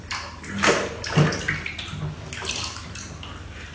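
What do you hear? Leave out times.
Bathwater sloshing and splashing in irregular bursts as a person lying in a filled tub moves their arms and body through the water, over a steady low hum.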